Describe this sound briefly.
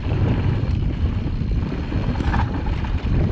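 Mountain bike descending a rough rocky trail: steady wind rush on the camera microphone and tyre rumble, with frequent sharp clattering knocks from the bike as it hits rocks and roots.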